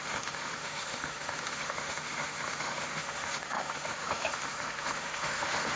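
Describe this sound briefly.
Lettuce leaves stir-frying in a nonstick wok: a steady sizzle, with the wooden spatula scraping and tossing the leaves and a few sharp taps against the pan.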